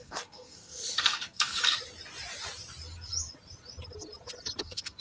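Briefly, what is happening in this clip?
Felt-tip marker writing on paper: faint scratching strokes and small ticks as letters are drawn.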